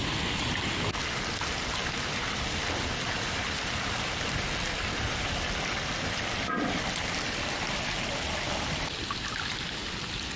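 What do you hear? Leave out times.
Water trickling and splashing in a basin as red berries are rinsed and scooped out by hand, with a few short knocks.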